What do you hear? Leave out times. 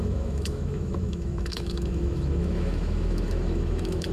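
Cats chewing food close by.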